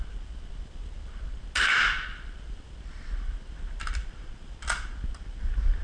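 A single rifle shot about one and a half seconds in, a sharp crack that echoes briefly off the range walls. It is followed by two sharp clicks nearly a second apart as the rifle's action is worked to reload.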